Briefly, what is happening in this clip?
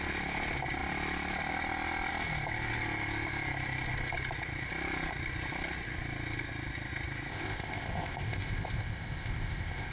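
Dirt bike engine running at low trail speed, with scattered sharp knocks and clatter from the bike over rough ground.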